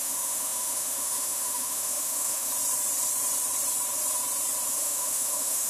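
Airbrush spray-tan gun spraying tanning solution onto a face: a steady, high hiss with a faint steady tone underneath.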